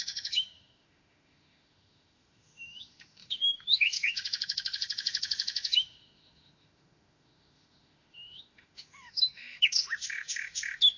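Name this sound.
songbird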